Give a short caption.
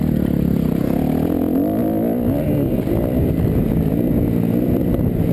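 Kawasaki KX250F four-stroke single-cylinder motocross engine being ridden hard around a dirt track. It revs up and eases off again and again, its pitch rising and falling with throttle and gear changes, with brief drops where the throttle is shut.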